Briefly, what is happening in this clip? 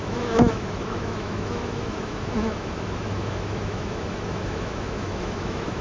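Honeybees buzzing steadily around an open hive as frames are lifted out. A few sharp knocks cut through the buzz.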